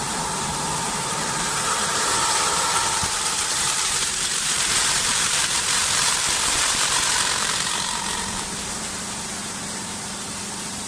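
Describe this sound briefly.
Automatic CNC wood-turning lathe working: a steady machine hum with a high hiss.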